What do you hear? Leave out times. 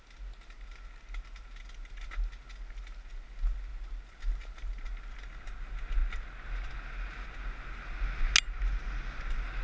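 Mountain bike descending a rough trail, heard from a camera carried on the bike or rider: a steady low wind rumble on the microphone with rattling and sharp knocks as the bike hits bumps.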